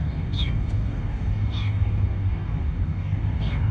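A frightened kitten crying: three short, high-pitched mews spread through the few seconds, thin enough to sound almost like a bird's chirp, over a steady low background rumble.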